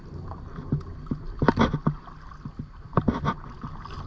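Kayak paddling: paddle strokes in the water, with short splashes and knocks. They come in two clusters, one about two seconds in and another a little past three seconds, over a steady low rumble.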